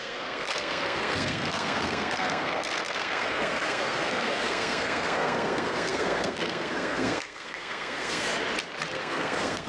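Ice hockey play on a rink: skate blades scraping and carving the ice, with sticks and puck clacking in frequent sharp knocks.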